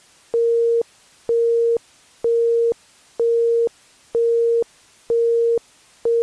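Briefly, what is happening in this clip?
Isochronic brainwave-entrainment tone.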